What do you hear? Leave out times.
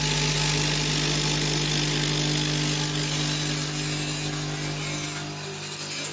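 In-shell peanuts rustling and rattling as a hand stirs them in a filling-machine hopper.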